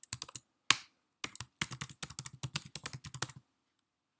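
Typing on a computer keyboard: a quick run of key clicks, with one louder stroke about a second in, stopping about three and a half seconds in.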